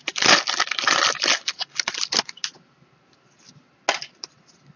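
Foil wrapper of a Panini Donruss football card pack being torn open and crinkled: a rapid run of crackles for about three seconds, then quiet apart from one short crinkle a little after three and a half seconds in.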